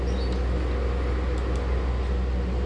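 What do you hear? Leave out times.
Steady low hum and hiss of room tone, with a few faint clicks of a computer mouse.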